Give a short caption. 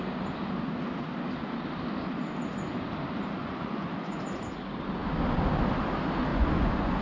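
Shallow river water rushing over stones, growing louder.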